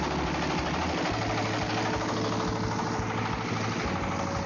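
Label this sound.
diesel engine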